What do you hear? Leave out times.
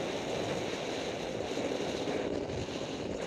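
Honda CR500 two-stroke single-cylinder dirt bike engine running hard at speed, its pitch rising and falling as the rider works the throttle and gears, with a steady rush of wind noise over the helmet-mounted microphone.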